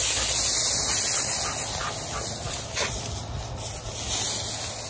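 Wolf dogs rummaging and sniffing through loose hay, with a brief sharp sound about three seconds in.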